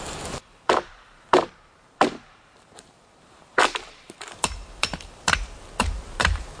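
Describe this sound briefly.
Hatchet chopping into dry deadwood.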